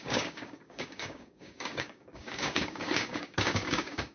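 Brown paper take-out bag rustling and crinkling in irregular bursts as a cat pushes about in it.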